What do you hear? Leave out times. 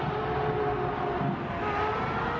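Porsche 991.2 GT3 RS's 4.0-litre flat-six, fitted with headers and a straight-pipe, muffler-delete exhaust, accelerating under load.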